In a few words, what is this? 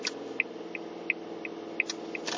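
turn signal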